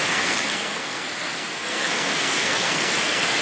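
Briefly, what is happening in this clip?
Steady, loud rush of a rocky creek's waterfall and rapids, white water pouring over rock ledges, deafening up close.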